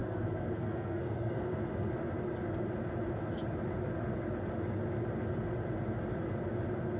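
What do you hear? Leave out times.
Steady cabin noise inside a Bombardier Challenger 350 business jet on approach: airflow rush with the even hum of its twin Honeywell HTF7350 turbofans, a few tones held steady throughout.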